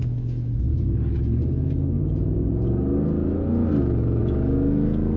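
2018 Ford F-150's 5.0 V8 through a Borla ATAK aftermarket exhaust, accelerating hard, heard from inside the cab. The engine note climbs steadily, drops briefly at an upshift about three and a half seconds in, then climbs again.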